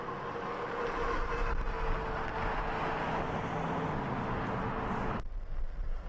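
Steady road-vehicle noise, an even rushing with a steady hum, that drops off abruptly about five and a half seconds in to a quieter background.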